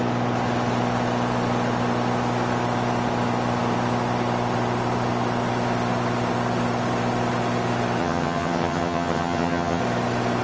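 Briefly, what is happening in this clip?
Light high-wing aircraft's piston engine and propeller running steadily in cruise, heard from inside the cabin: an unchanging low hum with a hiss over it.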